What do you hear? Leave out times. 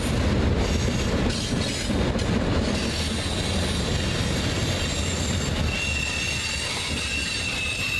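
Freight train cars (tank cars and autoracks) rolling past with a steady rumble of steel wheels on rail.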